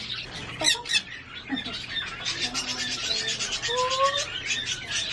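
Caged pet-store parrots, such as cockatiels and a sun conure, squawking and chattering. Two loud, sharp squawks come about half a second in, followed by rapid, dense chatter.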